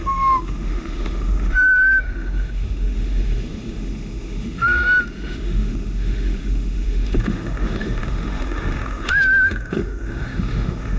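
Mountain bike brakes squealing in short high squeals, four times, over a steady low rumble of riding along a dirt trail, with a couple of sharp knocks in the second half.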